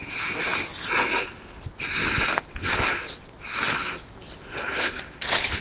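A person breathing audibly close to the microphone, a soft breath roughly every second.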